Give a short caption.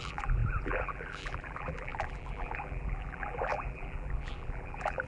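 Water sloshing and dripping around a person wading waist-deep while hauling a gill net up out of the water, with short splashes now and then.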